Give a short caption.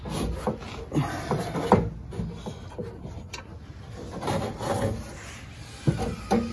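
Irregular scraping, rubbing and light knocks of hands working inside a steel car door, shifting the window regulator arm in its channel while trying to fit a nylon rivet.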